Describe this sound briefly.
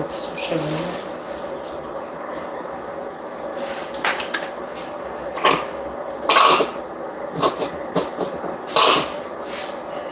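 Scattered short clicks and knocks of plastic hair-colour tubes and bottles being handled, squeezed and set down on a countertop beside a plastic mixing bowl, over a steady faint hum.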